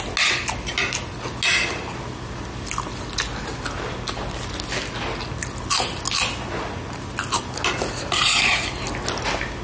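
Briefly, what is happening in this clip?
Close-miked chewing and crunching of a mouthful of Indomie goreng fried noodles mixed with ketoprak, in irregular short bursts.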